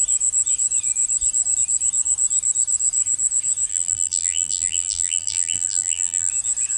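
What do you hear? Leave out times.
Steady high-pitched insect trill, like a cricket's, with a bird calling several times in short runs of quick, sharp repeated notes.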